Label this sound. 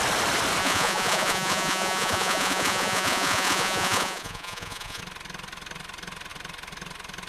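boat engine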